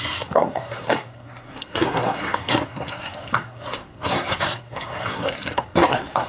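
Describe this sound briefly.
Laundry being washed in water: irregular splashing, sloshing and dripping as the clothes are handled, over a faint steady low hum.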